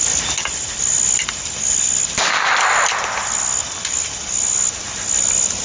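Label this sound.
rifle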